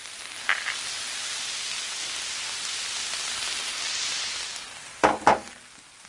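Vegetables sizzling steadily in oil on a flat-top gas griddle. There is a brief click about half a second in and two quick knocks about five seconds in.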